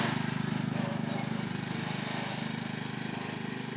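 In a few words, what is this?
riding mower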